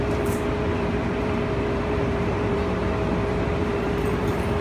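Steady mechanical hum and whir inside a BART Oakland Airport Connector people-mover car, with two constant high tones over an even rush of noise, like the car's ventilation fans running.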